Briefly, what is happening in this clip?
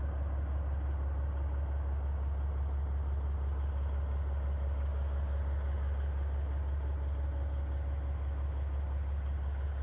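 Caterpillar 3406E inline-six diesel of a 1998 Peterbilt 379EXHD idling steadily with a deep, even rumble.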